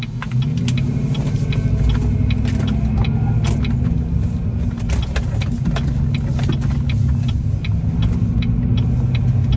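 Vehicle engine and road rumble heard from inside the cabin, growing louder about half a second in as the vehicle gets under way, then running steadily with scattered faint clicks.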